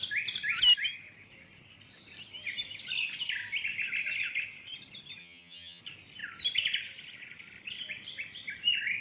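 Many small birds chirping and twittering busily, with a brief lull about one and a half seconds in. About half a second in there is one sharp click as the wrought-iron gate's latch is worked.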